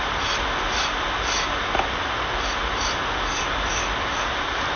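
Repeated rubbing or scraping strokes, about two a second, over a steady hiss.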